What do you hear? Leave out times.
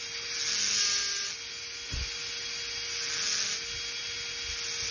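Dental handpiece with a fissure bur running and cutting depth orientation grooves into a model lower first molar.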